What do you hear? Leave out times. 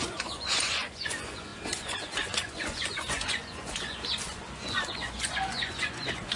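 Close-up eating sounds.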